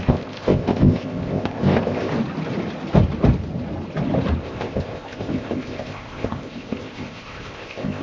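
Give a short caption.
Water splashing and irregular thumps and knocks at the side of the boat as a hooked lemon shark thrashes near the surface, over a low rumbling wash.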